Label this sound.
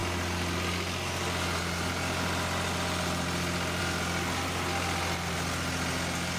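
tractor engine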